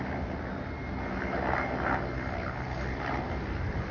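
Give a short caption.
Helicopter in flight nearby.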